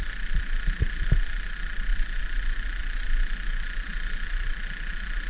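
Open-air ambience: a steady low rumble under a steady high-pitched drone, with two soft thumps about half a second in.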